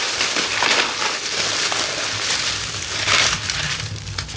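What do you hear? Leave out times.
Crumpled paper and plastic packaging crinkling and crushing as it is stuffed by hand into a wood stove's firebox.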